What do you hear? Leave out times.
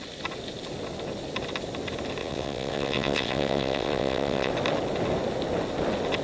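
Mountain bike rolling down a dirt and gravel singletrack: a rough rolling rush of tyres and passing air that builds steadily louder as speed picks up, with scattered sharp clicks and rattles from the bike.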